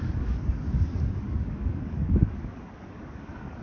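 Wind buffeting the microphone: an uneven low rumble that eases off near the end.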